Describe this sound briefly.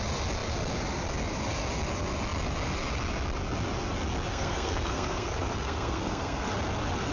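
A debris flow of mud and stones moving down a channel: a loud, steady rumble with a heavy low end.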